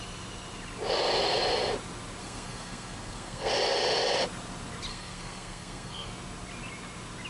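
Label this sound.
bear huff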